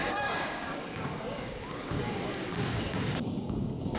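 Basketball bouncing on a hardwood gym floor, several short sharp thuds, among the voices of players and spectators.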